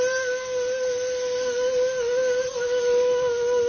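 A woman's voice imitating a bee: one long "bzzz", a hum at a steady pitch with a hiss through the teeth, held for nearly four seconds.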